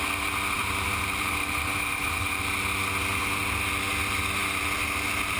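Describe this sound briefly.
Dominator gyroplane's engine and pusher propeller running steadily at an even pitch in flight, heard from a camera mounted on the aircraft.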